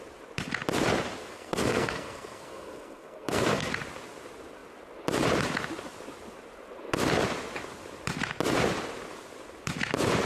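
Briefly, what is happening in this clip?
A 25-shot, 30 mm fireworks cake firing shot after shot.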